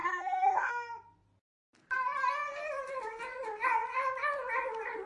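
A domestic cat gives one long meow that rises and then holds its pitch. After a brief silence, another cat makes a long, wavering yowl of about three and a half seconds, its pitch sliding and stepping downward.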